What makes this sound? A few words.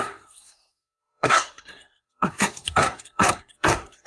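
knife chopping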